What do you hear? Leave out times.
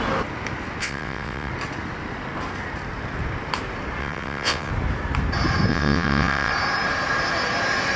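Jet airliner engines.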